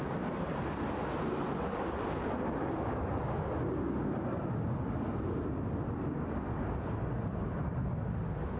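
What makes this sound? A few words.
jet engine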